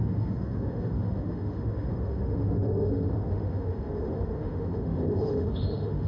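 Steady low rumble of an Airbus A320-232 airliner's IAE V2500 turbofan engines overhead. A bird chirps a few times near the end.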